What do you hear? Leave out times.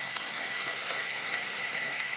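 N scale model passenger train running past on its track: a steady high-pitched whine with the rolling of its wheels and faint light ticks.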